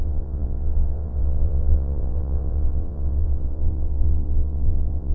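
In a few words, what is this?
rumble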